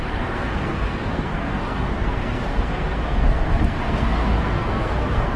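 City street ambience: a steady rumble of road traffic, swelling a little about halfway through.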